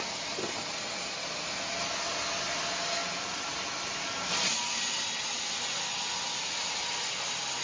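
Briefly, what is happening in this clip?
Band sawmill running and cutting lengthwise through a large teak log, a steady sawing sound.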